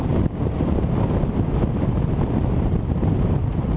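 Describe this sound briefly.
Honda S2000's four-cylinder engine revving hard on loose gravel, heard from the bonnet-mounted camera under heavy wind and road rumble.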